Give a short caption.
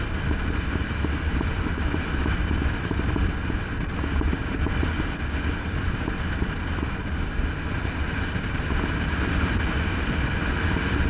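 Wind buffeting the microphone of a camera on a road bicycle coasting fast downhill. Small knocks from bumps in the road come at scattered moments.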